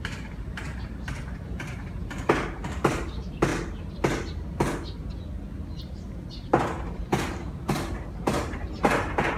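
Footsteps of someone walking outdoors, sharp steps about two a second, over a steady low rumble. The steps pause a little past halfway, then return louder.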